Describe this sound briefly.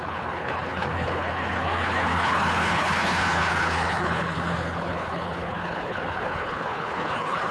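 Jet airliner on final approach, a Boeing 767: a steady broad engine roar that swells and fades.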